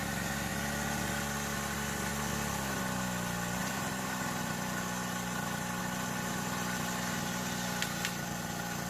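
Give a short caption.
Hydraulic pump of a homemade 1/8-scale Cat 390F RC excavator running steadily. Its drone dips in pitch and steps back up several times as the boom, arm and bucket are worked while digging.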